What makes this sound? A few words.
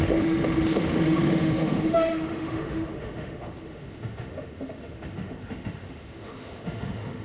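freight train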